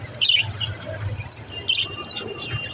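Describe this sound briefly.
A flock of budgerigars chattering and chirping without a break, with a few short held whistles mixed in.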